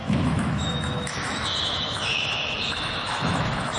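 Echoing sports-hall noise around table tennis play: two dull thuds, about a third of a second in and again near the end, and short high squeaks in the middle.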